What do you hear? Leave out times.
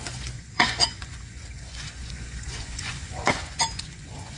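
Hands-on cooking preparation: rustling and crunching of ingredients being handled.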